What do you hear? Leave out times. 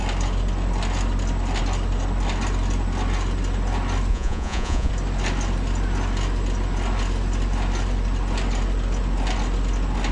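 Semi-trailer landing gear being wound up by its hand crank.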